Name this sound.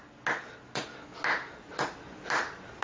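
hand clapping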